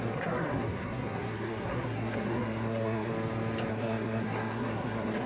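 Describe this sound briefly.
Steady low machinery hum, made of several fixed tones.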